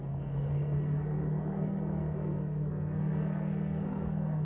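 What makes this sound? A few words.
car engine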